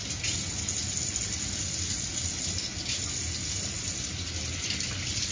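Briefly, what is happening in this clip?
Water running steadily from a tap into a sink, an even hiss with no breaks.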